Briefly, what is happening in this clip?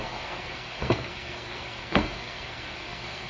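Hands pressing and patting flour-coated chicken down into a glass baking dish, giving several irregular soft knocks against the glass.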